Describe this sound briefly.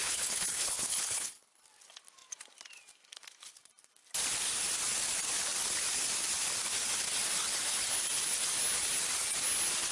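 Angle grinder with an abrasive sanding disc grinding down the welded seam on a steel car wing, with a high steady whine over the grinding noise.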